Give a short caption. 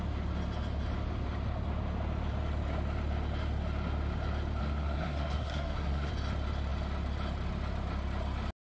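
Minneapolis-Moline tractor's engine running steadily at road speed, heard from the driver's seat close behind the exhaust stack.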